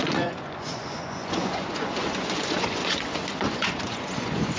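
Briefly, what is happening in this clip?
Knocks and scrapes from a large cardboard-boxed refrigerator being moved by hand, over a steady hiss.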